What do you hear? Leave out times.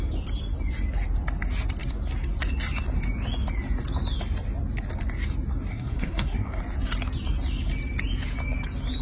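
Baby macaque biting and chewing watermelon, with short wet crunching clicks scattered through, over a steady low rumble. Birds chirp in the background several times, short rising-and-falling calls.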